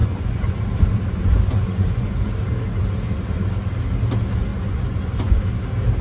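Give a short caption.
Miniature ride-on train running along its track, heard from inside its small cab.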